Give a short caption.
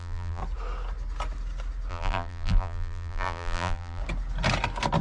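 Gear being rummaged through inside a military vehicle's rear compartment: irregular clicks, knocks and rustling of bags and equipment over a steady low hum.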